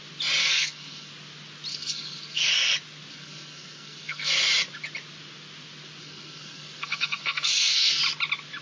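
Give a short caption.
Barn owls in a nest box.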